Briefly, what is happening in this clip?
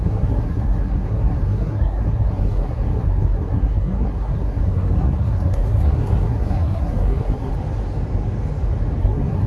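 Steady low rumble of road and engine noise inside a moving car's cabin.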